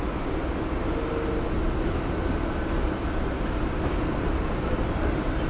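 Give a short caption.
Mumbai suburban electric local train running, heard from on board at the open door: a steady rumble of wheels on rail.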